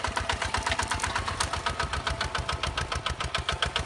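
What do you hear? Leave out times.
Single-cylinder diesel engine of a Hinota HG Gold 155 DI two-wheel walking tractor running steadily under load as it pulls a disc plough through dry soil, with a fast, even firing beat.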